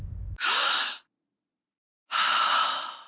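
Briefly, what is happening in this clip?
Breathy exhalation sounds, like sighs or gasps.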